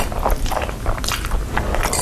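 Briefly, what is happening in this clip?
Close-miked chewing of a mouthful of black bean noodles, with a metal fork clinking and scraping on the plate as more noodles are picked up. Irregular wet mouth sounds and short clicks run throughout.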